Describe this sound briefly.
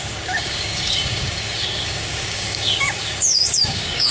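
Beagle puppy giving faint, short, high whimpers and squeaks, most falling in pitch.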